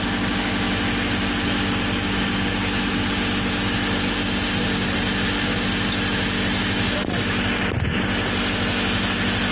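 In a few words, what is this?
train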